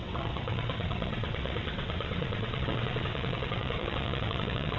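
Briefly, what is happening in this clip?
Three-cylinder compressed-air engine of a converted lawnmower running.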